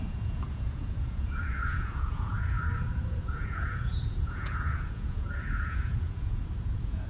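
Squirrel chattering: five raspy calls about a second apart, the territorial alarm chatter a squirrel uses to scare off a perceived threat. Faint high chirps sound alongside over a low background rumble.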